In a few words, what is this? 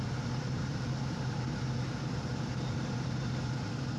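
car engine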